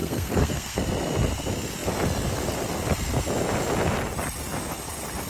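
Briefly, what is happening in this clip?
Handheld power tool running as it cuts into a bull's horn.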